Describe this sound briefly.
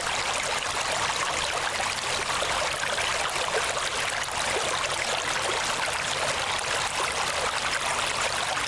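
Steady, unchanging rushing noise like running water, mostly hiss with little low end.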